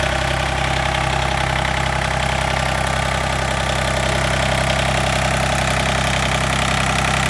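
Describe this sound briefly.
John Deere 855 compact tractor's three-cylinder diesel engine idling steadily, heard up close at the open engine bay.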